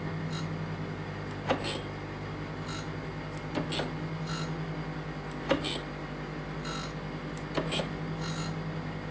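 Jones & Shipman 540 surface grinder running with a steady motor hum. A sharp click comes about every two seconds as the reciprocating table reverses at its stops, and short hisses come as the undressed grinding wheel takes a shallow cut across a steel part.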